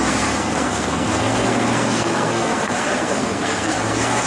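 Engines of two rock-crawling race buggies running steadily as they crawl up a boulder slope, with onlookers' voices mixed in.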